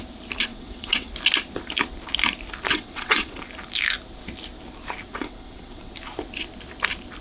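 Close-miked chewing of a chocolate sponge cake bar, with irregular wet mouth clicks and crackles.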